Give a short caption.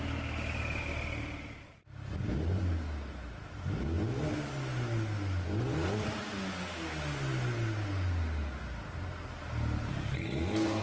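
Mercedes-AMG A35's turbocharged 2.0-litre four-cylinder revved again and again in short blips through its exhaust, each rev rising quickly and falling back. A few sharp cracks come with some of the revs.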